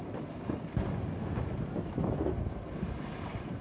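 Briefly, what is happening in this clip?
Distant aerial fireworks going off across the city: a continuous spread of pops and bangs over a low rumble.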